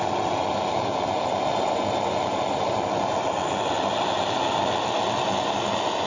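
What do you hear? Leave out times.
Clayton & Lambert brass pressurized blow torch burning with a loud, steady rushing noise from its burner, swelling slightly in loudness now and then.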